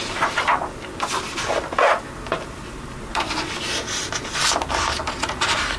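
A large hardcover book being handled and its pages turned: a series of short papery swishes and rubs, the loudest about two seconds in.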